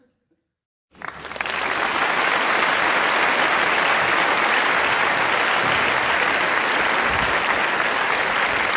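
Applause: many hands clapping in a dense, steady patter. It starts suddenly about half a second in, after a moment of dead silence.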